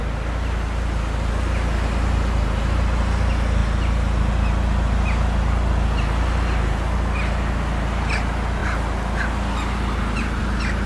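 Chevrolet Niva's 1.7-litre inline-four engine idling steadily. Short high chirps or squeaks come and go over it, more often in the second half.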